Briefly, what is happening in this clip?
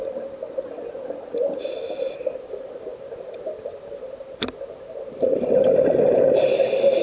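Scuba diver breathing through an open-circuit regulator underwater.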